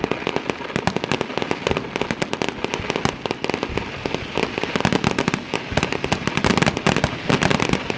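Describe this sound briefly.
Star mine fireworks barrage.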